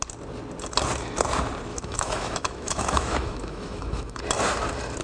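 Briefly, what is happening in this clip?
Hands mixing a crumbly oatmeal topping with pistachios in a metal bowl: irregular crunchy rustling and crackling, with scattered small clicks.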